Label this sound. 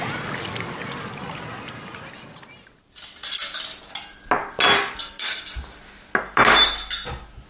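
dishes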